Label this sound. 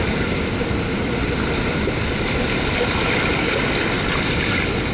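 ocean waves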